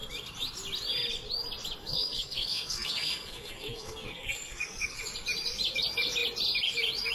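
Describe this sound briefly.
Songbirds singing: phrase after phrase of rapid trills and chirps, some ending in a held whistled note, with short pauses between them.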